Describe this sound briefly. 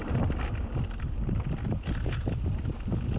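Wind buffeting the camera microphone as a mountain bike rolls down a grassy dirt track, a heavy fluctuating rumble with tyre noise.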